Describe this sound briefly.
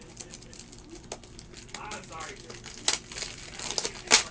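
Crinkling and rustling of trading-card packaging being handled, with scattered sharp clicks and snaps.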